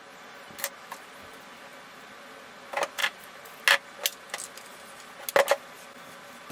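Hairbrush being run through a section of long hair, with several short sharp swishes and clacks as the brush passes, over a steady hiss that stops abruptly near the end.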